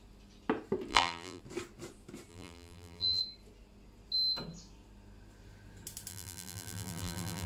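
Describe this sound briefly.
Water poured from a plastic jug into a drinking glass and tipped into a pot, in several short pours and splashes, with two light clinks.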